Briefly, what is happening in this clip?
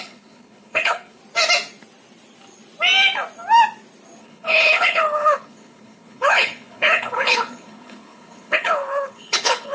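Indian ringneck parakeet talking.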